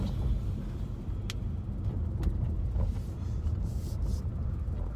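Steady low rumble of a car's engine and road noise heard inside the cabin while driving, with a few light clicks and a brief soft hiss around the middle.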